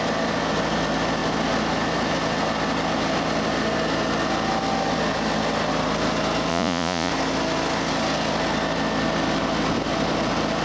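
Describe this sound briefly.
John Deere X585 garden tractor engine running steadily under way while being driven along the road.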